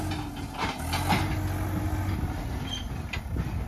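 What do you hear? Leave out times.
Swaraj 855 tractor's three-cylinder diesel engine running steadily under load as it pulls two loaded grain trolleys, with a few short clanks from the trolleys.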